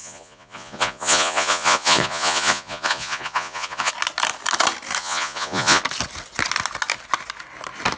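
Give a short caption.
Clear plastic blister pack of a diecast toy car being pried and torn off its cardboard backing card.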